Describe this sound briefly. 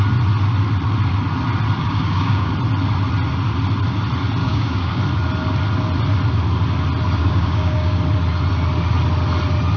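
Steady low rumble of distant motor vehicles.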